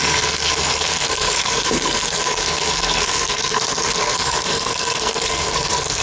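Ground tomato, green chilli and onion paste sizzling steadily in hot oil in a pressure-cooker pot, just added to be fried down as a masala base.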